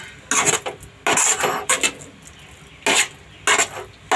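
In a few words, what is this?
spatula stirring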